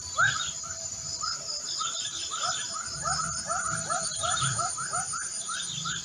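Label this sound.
animal calls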